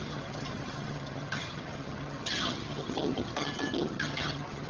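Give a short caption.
Chicken pieces deep-frying in oil in an iron wok: a steady sizzling hiss over a low steady hum.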